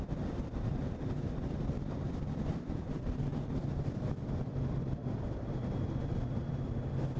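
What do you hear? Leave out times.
Kawasaki Z900's inline-four engine running steadily while the bike rides along, under heavy wind and road rumble.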